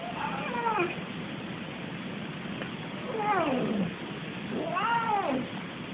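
Domestic cat meowing three times, drawn-out calls that rise and fall in pitch, the last an arching one about five seconds in.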